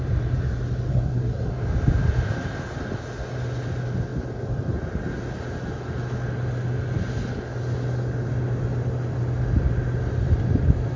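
Combine harvester running while cutting wheat, a steady low drone from across the field. Wind buffets the microphone in gusts, about one and a half seconds in and again near the end.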